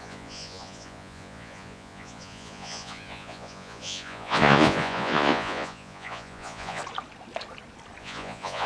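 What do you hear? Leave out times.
Waterhole ambience: a steady outdoor background with faint high chirps now and then.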